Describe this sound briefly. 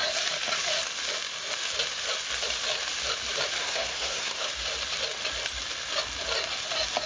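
Chili flakes frying in oil in a steel wok, sizzling loudly while a metal ladle stirs and scrapes the pan in quick repeated strokes.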